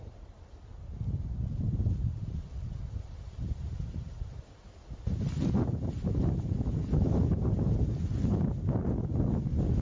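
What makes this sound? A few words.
wind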